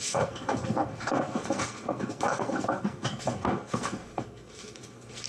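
A quick run of knocks and clatters as containers are moved about out of sight and a plastic jar of oats is fetched, dying down about four and a half seconds in.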